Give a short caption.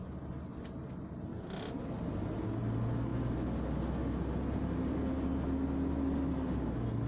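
Scania N94UD double-decker bus engine and drivetrain heard from inside the passenger saloon while the bus is on the move.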